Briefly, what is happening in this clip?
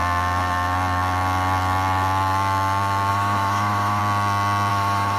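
Motorized bicycle's small two-stroke engine running under way.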